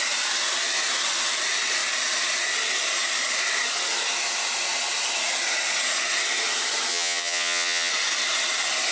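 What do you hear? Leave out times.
Handheld hair dryer blowing steadily, with a thin motor whine, drying freshly applied chalk paste on a silkscreen stencil.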